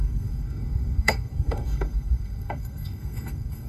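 Fingers separating and handling a stack of pinked-edge cotton fabric squares: a handful of sharp clicks and light rustles, the loudest a little over a second in.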